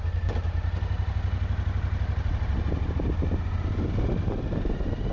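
Motorcycle engine running with an even low pulse, heard from the rider's seat. From about three seconds in the sound grows busier as the bike moves off from the stop. There is a single sharp click about half a second in.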